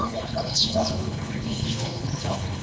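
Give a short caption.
Birds chirping outdoors: a handful of short, high, sweeping chirps and a few quick runs of lower repeated notes, over a steady low background rumble.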